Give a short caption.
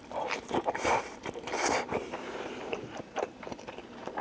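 Close-up mouth sounds of someone chewing a large mouthful of soft instant noodles: many small wet clicks and smacks.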